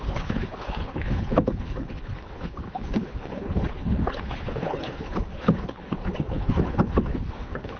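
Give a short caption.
Kayak paddles dipping and splashing in the water in irregular strokes, with small knocks and wind rumbling on the microphone.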